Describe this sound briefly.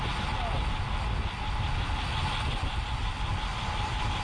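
Wind rushing over the microphone of a camera on a road bike ridden fast, a loud steady rumble, with a thin steady whine running under it.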